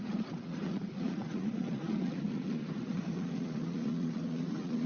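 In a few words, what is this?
light aircraft engine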